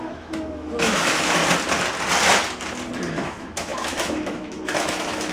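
Rummaging in a kitchen cupboard: rustling and shuffling of packages and jars being moved about, opening with a short ringing clink. The rummaging starts about a second in, stops for a moment, and starts again near the end.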